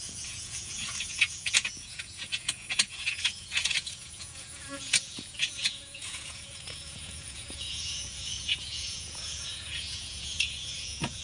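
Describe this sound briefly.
Plastic bag crinkling and scattered sharp clicks and ticks as a cut red arowana is handled on the bag.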